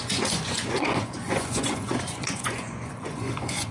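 Chewing M&M's dipped in cheese sauce: quiet mouth clicks and small crunches, the loudest about a second in.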